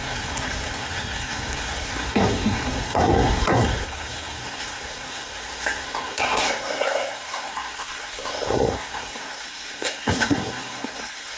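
Metal spoon clinking and scraping against an aluminium pot as its contents are stirred, a handful of sharp clinks, the loudest about two and a half to three and a half seconds in. A low steady rush underneath stops about three and a half seconds in.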